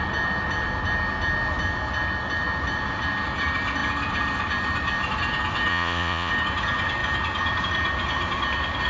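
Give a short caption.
N scale model diesel switcher locomotive running slowly along the track.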